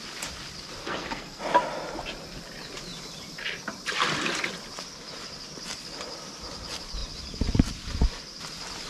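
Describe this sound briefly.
Outdoor rural ambience: a steady high-pitched insect drone.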